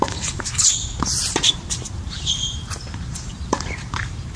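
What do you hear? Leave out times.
Tennis balls struck by racquets and bouncing on a hard court during a baseline rally.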